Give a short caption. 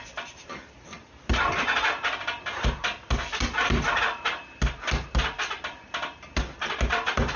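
Punches thudding into a hanging heavy punching bag in irregular flurries, with hard breathing between them.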